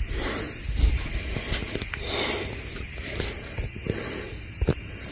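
Steady high-pitched chirring chorus of night insects such as crickets, with a few soft knocks, such as footsteps, along the way.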